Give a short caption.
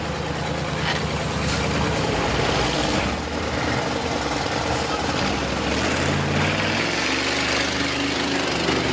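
Several school bus engines revving up and down hard as the buses ram one another.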